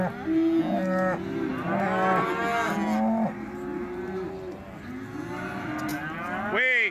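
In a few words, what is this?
cattle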